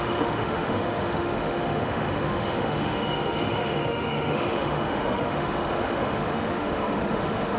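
Trenitalia Frecciarossa high-speed electric train rolling slowly into a station, a steady rumble with a low hum. A faint, thin, wavering squeal comes and goes for a few seconds in the middle.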